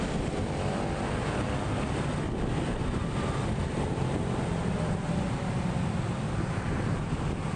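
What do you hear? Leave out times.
Steady riding noise from a motorcycle on the move on a wet road: the engine running under a constant rush of wind and road noise, with the engine pitch drifting faintly up and down as the speed changes.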